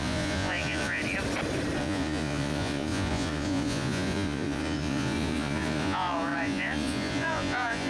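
Double-stack container well cars of a freight train rolling past, a steady rumble of wheels on the rails with a low, even hum.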